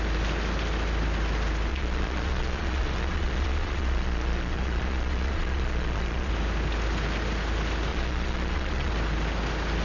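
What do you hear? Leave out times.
Heavy rain falling steadily, heard from inside a vehicle, with an engine running low underneath.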